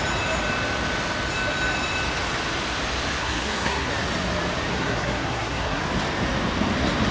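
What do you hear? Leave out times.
V3A-93 articulated tram rolling slowly through a tight curve and over the junction's track, wheels rumbling.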